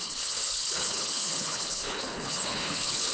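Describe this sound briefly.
Drag of a large saltwater spinning reel buzzing steadily as a big hooked fish pulls line off against a tight drag.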